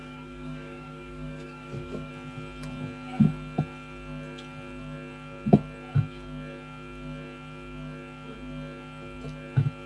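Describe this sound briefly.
Steady electrical mains hum, a stack of constant tones.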